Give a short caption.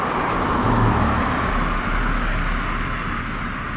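A car passing on the road.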